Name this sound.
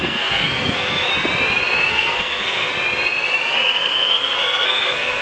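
fire alarm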